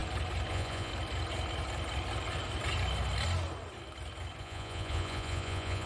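Diesel engine idling with a steady low chugging. It swells briefly about two and a half seconds in, runs a little quieter after that, and cuts off suddenly near the end.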